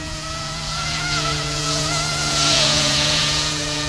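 YXZNRC F09 Black Hawk, a small electric RC scale helicopter, in flight: a steady high whine from its motor and multi-blade rotor, with a pitch that wavers. It grows louder to a peak about three seconds in, then eases off.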